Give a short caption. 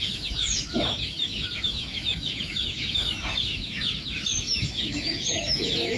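Chicks cheeping constantly, a dense run of short, high, falling peeps.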